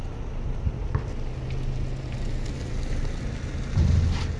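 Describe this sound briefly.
A basketball bouncing on a concrete court.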